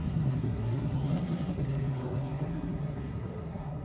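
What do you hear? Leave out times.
A vehicle engine running.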